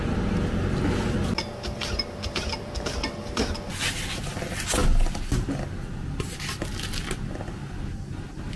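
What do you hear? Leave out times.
Kitchen knife slicing cucumber on a plastic cutting board.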